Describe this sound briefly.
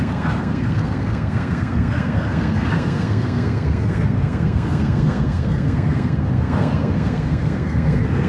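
Double-stack intermodal well cars rolling past at speed: a steady, heavy rumble of steel wheels on rail with occasional clacks.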